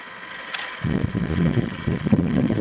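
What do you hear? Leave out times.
Wind buffeting the microphone.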